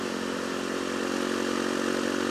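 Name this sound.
motorcycle engine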